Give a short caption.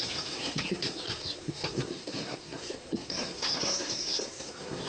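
French bulldog puppies splashing and pawing at the water of a plastic paddling pool, with scattered taps and clicks of their claws on the rim. Small birds chirp in the background.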